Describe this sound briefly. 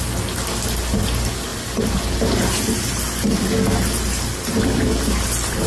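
Oil sizzling steadily around sweet potato slices frying in a pot with caramelizing sugar. A wooden spatula knocks and scrapes against the pot many times as the slices are turned.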